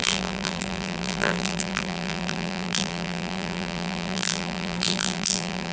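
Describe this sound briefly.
Sharp, irregular snaps and clicks of a printed polycarbonate raft cracking away from a 3D-printed part as it is broken off by hand and cut free with a utility knife.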